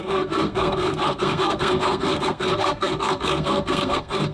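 A hand tool worked against the wooden post and beam of a patio roof frame, making rapid, rhythmic scraping strokes, several a second, with a faint ringing tone under them.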